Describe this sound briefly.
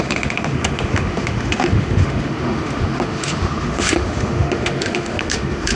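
Metal Beyblade spinning tops whirring and rattling inside a plastic bowl, with sharp clacks as they strike each other and the rim. The clashes come in scattered clicks.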